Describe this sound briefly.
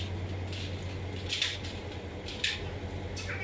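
Short, sharp plastic clicks and creaks from a BMW GT front bumper being handled and fitted by hand, about seven scattered through.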